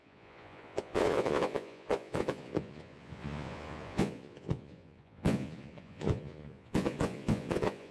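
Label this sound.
fireworks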